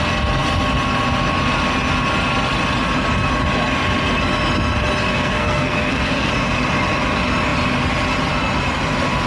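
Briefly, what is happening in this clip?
TGV Lyria high-speed train pulling slowly away through the station.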